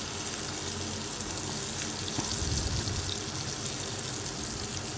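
Masala-coated raw plantain slices shallow-frying in oil in a pan, a steady sizzle.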